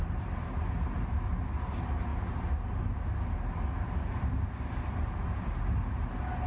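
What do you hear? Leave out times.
Interior running noise of an Alstom Citadis Dualis tram-train on the T11 Express: a steady low rumble of wheels on rail.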